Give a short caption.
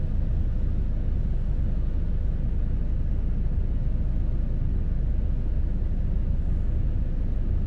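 Steady low rumble of a car heard from inside the cabin, unchanging throughout.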